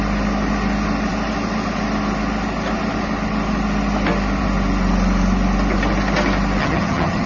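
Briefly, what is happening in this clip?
JCB 3DX backhoe loader's Kirloskar diesel engine running steadily while the backhoe digs. A few short sharp knocks stand out over it.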